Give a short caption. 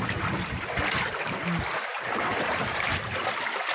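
Wind buffeting the microphone and sea water splashing and sloshing around a small outrigger fishing boat.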